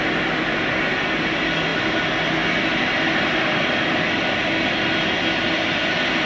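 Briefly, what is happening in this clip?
Two Aurizon banker diesel locomotives pushing at the rear of a loaded coal train up a steep grade, their engines working hard in a steady drone with a high whine, fading slowly as they move away.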